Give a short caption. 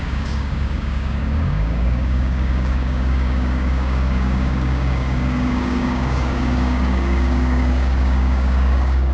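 Low traffic rumble.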